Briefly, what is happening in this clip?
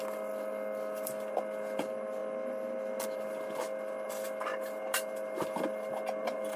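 Kitchen food-prep handling sounds: scattered knocks and clicks of a knife, cutting board and bowls on a counter.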